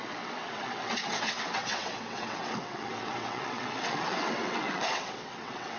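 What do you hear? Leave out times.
Circa-2000 automated side-loading garbage truck working a row of yard-waste carts: the engine runs steadily under repeated clanks and knocks as the grabber arm grips, lifts and dumps the carts.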